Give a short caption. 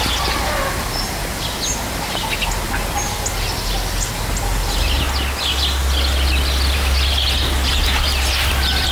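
Domestic chickens clucking, with short calls scattered through.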